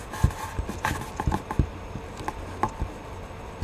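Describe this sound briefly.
Computer keyboard and mouse clicks.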